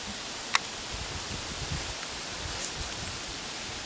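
Steady outdoor background hiss with light rustling, and one sharp click a little under a second in.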